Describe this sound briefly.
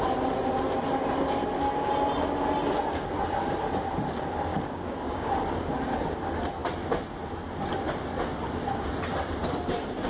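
Heliopolis electric tram running along the line, heard from inside the driver's cab.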